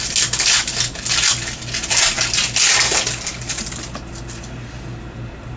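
Foil wrapper of a Panini Select basketball card pack crinkling in several quick bursts as it is torn open and the cards pulled out, over a low steady hum.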